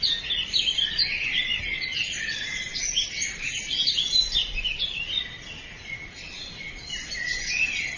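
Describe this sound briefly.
Many small birds chirping and twittering at once, a dense run of quick high chirps.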